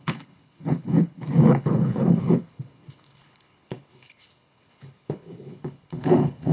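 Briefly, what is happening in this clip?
Plastic pry tool scraping and clicking along the seam of a Lenovo IdeaPad 1i laptop's bottom cover as its plastic clips are worked loose, in three bursts of scratching with a few sharp clicks between.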